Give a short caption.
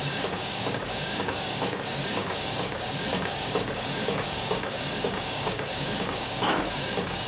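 Printer printing photos onto a sheet, a steady run of evenly repeated passes, with two sharp clicks.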